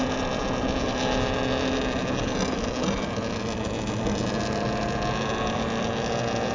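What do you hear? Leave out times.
Talaria XXX electric dirt bike under way.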